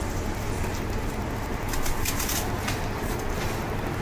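Knife slicing through a half onion held in the hand, a few quick sharp cuts about two seconds in, over a low steady hum.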